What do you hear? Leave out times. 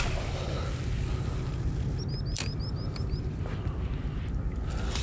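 Wind rumbling on the microphone.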